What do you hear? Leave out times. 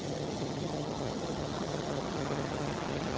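Ocean surf breaking and washing up a sandy beach: a steady rush that swells and eases as each wave comes in.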